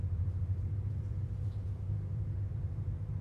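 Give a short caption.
Steady low rumble with a thin, even hum over it, like distant traffic or machinery.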